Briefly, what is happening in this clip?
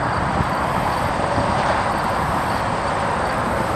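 Steady low drone of a distant boat engine under a wash of outdoor noise.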